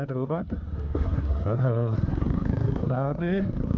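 Bajaj Pulsar 180's single-cylinder engine running as the motorcycle rides slowly over a dirt track, getting louder about a second or two in. The rider's whooping voice comes over it in short bursts.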